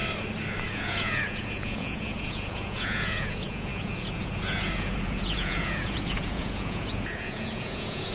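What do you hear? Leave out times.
Bird chirping outdoors.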